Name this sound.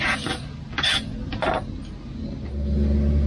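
knife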